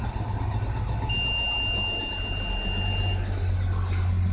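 Starter cranking the engine of a Workhorse step van on its own, with no key in the ignition: a malfunction. A steady high-pitched beep sounds for about two seconds over the cranking.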